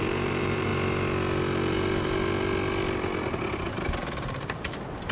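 Motorbike engine running steadily at low revs, then stopping about three seconds in, followed by a few light clicks and knocks.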